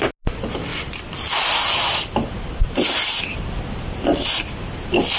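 A few faint, short hisses spread over several seconds: an aerosol can of contact cleaner (Kontaktol) sprayed onto the starter motor's brush plate to free carbon brushes stuck in their holders.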